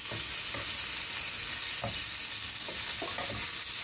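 Pumpkin slices sizzling steadily in hot oil in a frying pan, with a handful of short clicks and scrapes of a metal fork on the pan as the slices are turned over.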